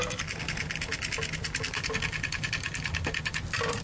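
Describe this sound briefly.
T9 Torx screwdriver undoing small screws from a car head unit's sheet-metal case: rapid runs of small ticking clicks as the screws turn out, with sharper metallic clinks as screws and the steel cover are handled.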